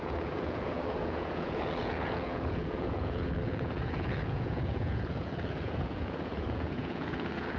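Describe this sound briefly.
Sikorsky UH-60 Black Hawk helicopters hovering low over water: the steady beat of the main rotors with the hum of the twin turboshaft engines.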